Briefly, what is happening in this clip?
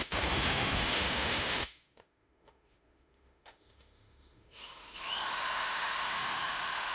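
Corded electric hand drill spinning fine sandpaper inside a motorbike carburetor's throttle bore, scouring off the gummy deposit that makes the throttle stick.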